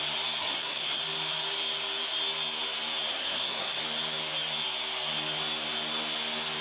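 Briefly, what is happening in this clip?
Handheld electric polisher running steadily, a high motor whine with a lower hum, its buffing pad working rubbing compound into the dull paint of a lawn tractor hood.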